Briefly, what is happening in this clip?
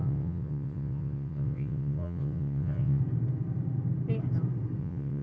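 Steady low rumble of a car's engine and tyres on the road, heard from inside the cabin while driving at an even speed.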